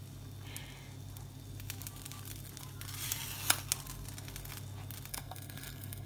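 Slotted spatula working under an omelette in a nonstick frying pan to fold it: light scattered clicks and a brief scraping rustle ending in a sharp click about three and a half seconds in, over a steady low hum.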